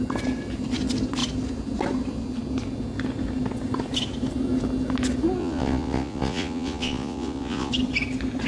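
Scattered sharp knocks of tennis balls on the hard court and against a racket between points, the loudest about one and a half seconds in, over a steady low hum.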